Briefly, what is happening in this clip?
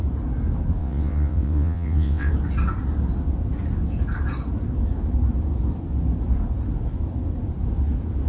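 Steady low hum with faint, scattered small clicks and rustles of handling.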